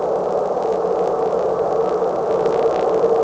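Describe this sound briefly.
Steady hiss of static, slowly growing louder.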